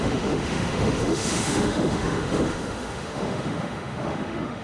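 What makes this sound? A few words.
train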